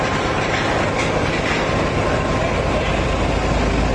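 Loud, steady running noise of the ferry's Mitsubishi 926 HP marine diesel engine, a dense mechanical din with a deep rumble that grows stronger about halfway through.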